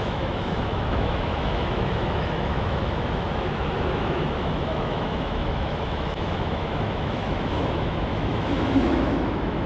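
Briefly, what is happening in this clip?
Heavy machinery running steadily, with a faint thin whine for the first two-thirds.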